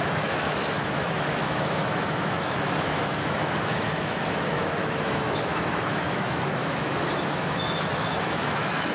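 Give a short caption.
Several Kobelco crawler excavators working a pile of concrete demolition rubble. Their diesel engines run steadily under load, with hydraulic whine that rises and falls now and then, over a continuous scraping and clattering of broken concrete.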